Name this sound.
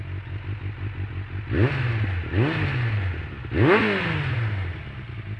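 motorcycle exhaust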